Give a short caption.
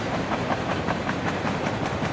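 Freight train of autorack cars rolling past: a steady rumble of steel wheels on the rails.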